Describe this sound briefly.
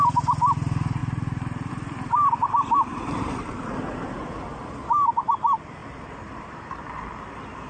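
Zebra dove cooing.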